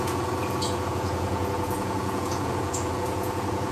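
A steady machine hum with several fixed tones, like a running motor or fan, with a few faint clicks.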